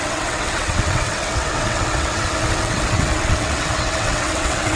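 Floating pond aerator churning the water, a steady splashing rush with a faint steady hum, while wind rumbles unevenly on the microphone.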